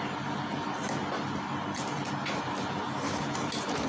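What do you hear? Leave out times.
Scattered light clicks and taps of a Canon G1010 printer's plastic cover panels being fitted and pressed shut by hand, about five in all, over a steady low hum.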